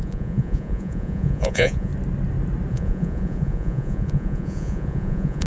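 Steady low rumble, with a single spoken word about one and a half seconds in.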